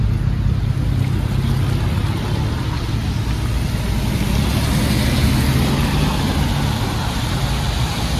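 A Rolls-Royce saloon driving slowly past on a wet road: a low, steady engine hum under the hiss of tyres on wet tarmac, which swells about halfway through as the car passes and then fades.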